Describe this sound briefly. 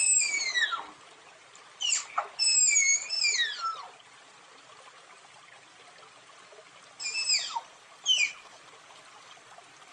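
Tapir calling: a series of high-pitched whistling squeals, each gliding steeply downward in pitch.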